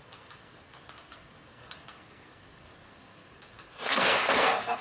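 A few scattered light clicks, then about four seconds in a loud rustling scrape as a package is swung up against the microphone.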